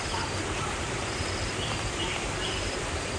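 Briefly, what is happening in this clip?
Outdoor insect chirping.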